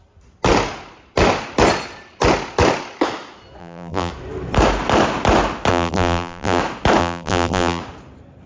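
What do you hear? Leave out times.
Red-dot-equipped 9mm competition pistol fired in fast strings.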